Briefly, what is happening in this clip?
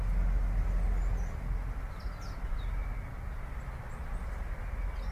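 Outdoor city ambience.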